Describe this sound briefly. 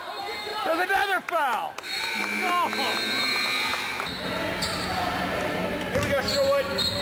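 Indoor basketball game in a gym: overlapping crowd and bench voices with a basketball bouncing on the hardwood floor, echoing in the hall.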